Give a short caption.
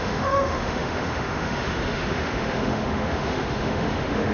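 Steady road traffic noise, with large buses driving past.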